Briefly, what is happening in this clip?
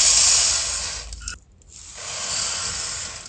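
Dried yellow split mung beans poured from a measuring cup into an empty metal pot, in two pourings of a dry, hissing patter of grains hitting the pot.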